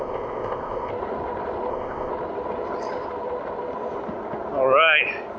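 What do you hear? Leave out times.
2019 RadMini Step-Thru electric fat-tire bike cruising at about 20 mph: its geared hub motor gives a steady whine over road and wind noise.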